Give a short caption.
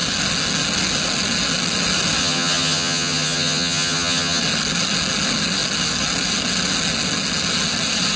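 Steady rushing hiss of wind and road noise from a police Dodge Charger Scat Pack travelling at high speed, loud enough to bury the radio traffic.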